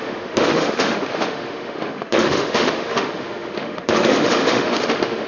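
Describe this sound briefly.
Aerial firework shells bursting one after another, each a sudden bang that fades away.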